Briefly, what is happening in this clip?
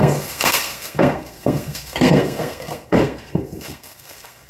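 Steel tube of a cyclekart drop axle being handled on a workbench while bubble wrap and plastic are pulled off it.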